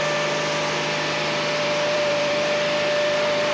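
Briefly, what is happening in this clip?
FAWDE six-cylinder diesel engine running steadily and loudly during a full-throttle, heavy-load test, with a steady high whine over the engine noise.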